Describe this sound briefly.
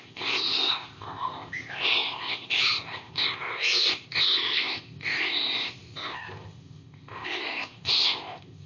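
Miniature pinscher puppies growling in quick bursts, with short high yelps, as they tug at a toy together in rough play.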